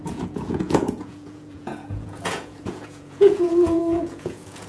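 Steel scissors snipping and sliding through packing tape on a cardboard box, then the scissors clattering down on a table and the cardboard flaps being pulled open. A short steady tone about three and a half seconds in.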